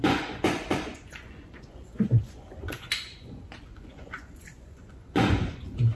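Close-up eating sounds of Maryland blue crab: shell being picked apart by hand and the meat sucked and chewed, in a string of short, separate noises, with a louder cluster about a second in and another near the end.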